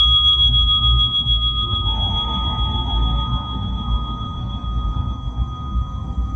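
A singing bowl ringing after a single strike, its two pure tones fading slowly with a steady wavering pulse.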